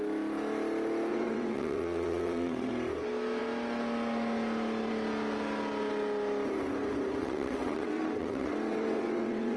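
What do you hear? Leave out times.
Porsche 910 race car's engine heard from inside the open cockpit, running at moderate revs at low speed. Its pitch rises and falls with the throttle, with several brief dips as the driver changes gear.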